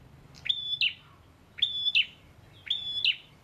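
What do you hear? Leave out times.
Male prenjak calling.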